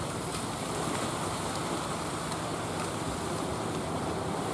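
Steady wash of sea waves with wind noise on the microphone, and a faint low steady hum underneath.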